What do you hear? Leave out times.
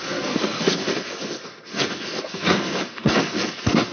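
Blanket-jacket fabric rubbing and brushing over a phone's microphone inside the pocket.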